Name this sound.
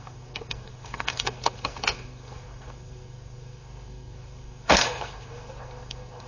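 air rifle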